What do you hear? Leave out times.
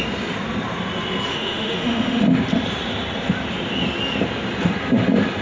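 Steady background noise of an open-air gathering.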